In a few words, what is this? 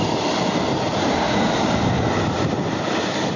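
train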